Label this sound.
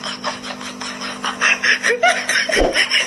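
laughter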